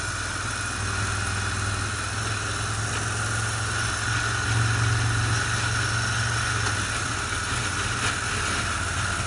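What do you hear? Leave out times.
Motorcycle engine running steadily on the road, with wind rush over the microphone.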